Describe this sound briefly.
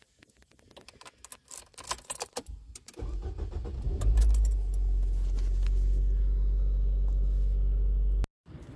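Car keys jangling and rattling with small clicks and knocks.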